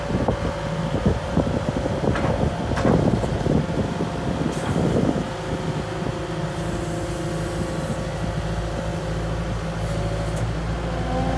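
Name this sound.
track loader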